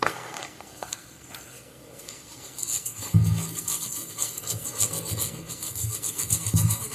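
Quick rhythmic scrubbing strokes over a freshly soldered USB-C connector board, after a few light handling clicks.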